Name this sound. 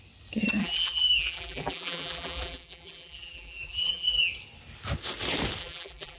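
leaf litter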